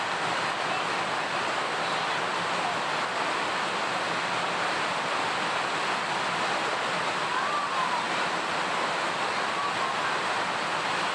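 A steady, loud rushing noise, with faint voices underneath.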